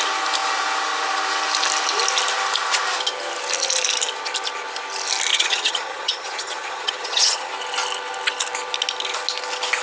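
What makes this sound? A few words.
pouring liquid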